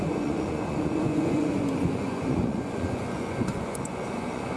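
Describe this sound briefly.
Continuous city road traffic: cars and other vehicles running and passing on the street.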